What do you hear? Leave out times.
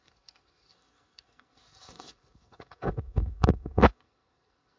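Camera handling noise.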